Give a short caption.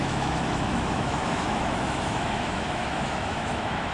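Steady roar of a twin-engine jet airliner at takeoff power on its takeoff roll.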